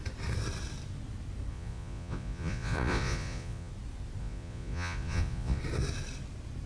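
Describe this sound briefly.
Needle pushed in and out of 14-count cross-stitch fabric, each pass a sharp click, with embroidery floss drawn through the holes in short soft rasps. There are several stitches.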